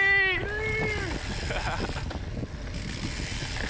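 A rider's long two-part shout in the first second or so, over steady wind rumble on the camera microphone and the rolling noise of mountain-bike tyres on a dirt trail.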